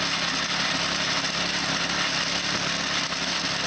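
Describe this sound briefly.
Mountfield MS 16 rotary tiller's petrol engine running steadily under load as its tines turn in the soil, hitched behind a small tractor.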